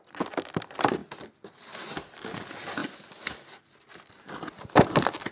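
Plastic packaging of a toy figurine set crinkling and crackling as it is handled and pulled open by hand, in irregular rustles and clicks.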